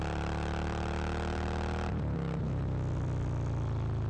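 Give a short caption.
Harley-Davidson CVO Twin Cam V-twin heard from on board, accelerating through the gears.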